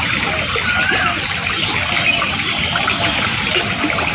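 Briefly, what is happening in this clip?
Irrigation water flowing and trickling steadily through a flooded field channel.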